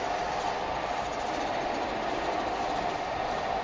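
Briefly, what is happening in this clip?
Automatic double-sided bottle labeling machine and its conveyor running, a steady, even mechanical noise as glass bottles move along the line.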